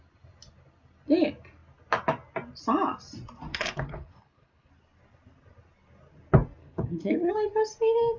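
A woman's voice making short murmurs, then a long held 'mmm' from about six and a half seconds in, as she tastes hot sauce. Sharp knocks and clicks of a spoon and bottle are heard in between, the loudest just before the held 'mmm'.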